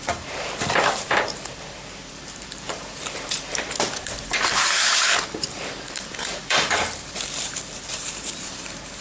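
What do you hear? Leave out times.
Hands working sedum stems into a flower arrangement: scattered small clicks and rustles as stems are trimmed and pushed in.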